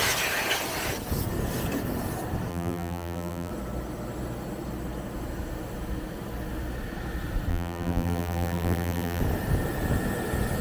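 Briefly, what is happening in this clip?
Wheel-cutting lathe running as it cuts a wheel.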